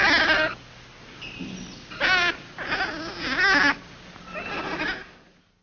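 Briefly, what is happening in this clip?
Infant rhesus monkey calling repeatedly.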